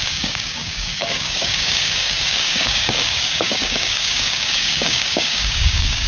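Sliced onions and chili sautéing in hot oil in a wok, a steady sizzle with scattered small clicks as they are stirred with a wooden spatula.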